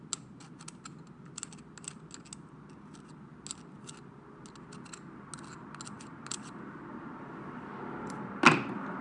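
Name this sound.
screwdriver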